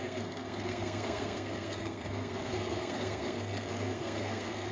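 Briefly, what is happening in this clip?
Electric concrete mixer running: a steady, unbroken machine hum with a low drone.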